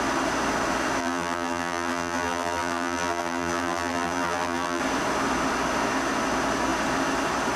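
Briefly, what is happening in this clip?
YCM Supermax 4-axis CNC vertical machining center running its program without cutting: a steady mechanical whir of the spindle and axis drives.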